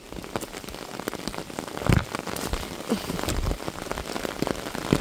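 Steady rain pattering on a fabric canopy overhead, a dense patter of drop taps. A low thump comes about two seconds in.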